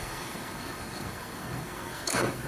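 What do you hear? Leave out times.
Metal hand tools and hardware clinking on a workbench.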